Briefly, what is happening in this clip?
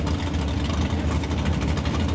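Muscle cars on slicks idling at a drag strip start line, a steady low rumble.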